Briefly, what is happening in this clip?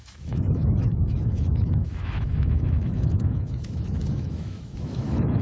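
Played-back recording presented as audio of a fatal bear attack.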